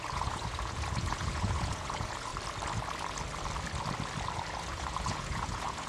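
Water running down a gold-prospecting sluice box and pouring off its end into a tub of foamy water: a steady splashing rush, with a low uneven rumble underneath.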